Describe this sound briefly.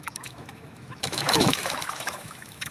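Water lapping around a small outrigger canoe.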